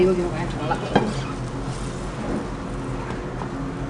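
Scallion oil pancake sizzling in the hot oiled pan of a pancake griddle while it is worked loose and lifted with a wooden spatula and chopsticks. A sharp knock of wood on the pan comes about a second in.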